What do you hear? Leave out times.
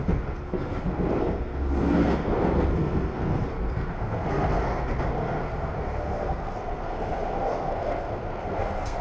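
Tokyu Den-en-toshi Line commuter train running, heard from inside the front car.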